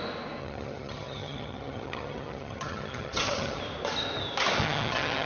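Crossminton rackets striking the speeder in a rally: several sharp cracks from about two seconds in, each ringing briefly in the hall. Short sneaker squeaks on the wooden court floor and a low thud of a footfall near the end.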